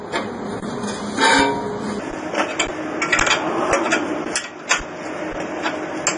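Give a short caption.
Irregular light metallic clicks and clinks of hands and tools on the steering parts as the new tie rod end is worked into the steering knuckle.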